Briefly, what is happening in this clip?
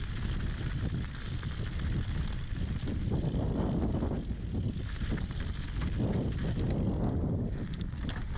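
Santa Cruz Bronson mountain bike ridden fast down dirt singletrack, heard from a helmet-mounted camera: a constant rush of wind and tyre rumble, broken by frequent rattles and knocks as the bike hits bumps and rocks.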